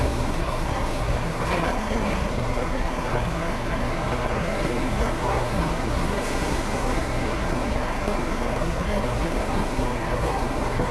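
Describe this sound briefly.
Inside a Cercanías commuter train rolling slowly along a station platform: a steady low rumble from the train, with a few brief clicks.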